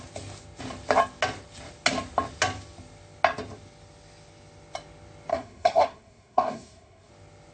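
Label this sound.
stirring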